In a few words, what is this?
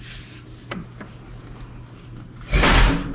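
paper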